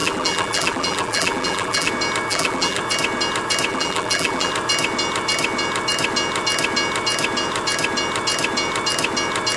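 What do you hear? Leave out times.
Train running on rails: a fast, even clatter of wheels over track joints, with steady high tones held over it.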